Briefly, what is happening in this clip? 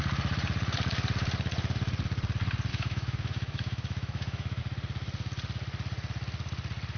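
Quad bike engine revving and pulling away.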